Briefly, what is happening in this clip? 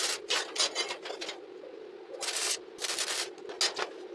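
Bent steel scroll pieces clinking, knocking together and scraping on a concrete floor as they are picked up and set down one after another, in irregular clusters, over a steady background hum.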